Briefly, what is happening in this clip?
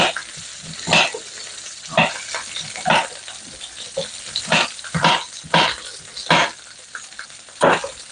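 Kitchen knife slicing carrots into rounds.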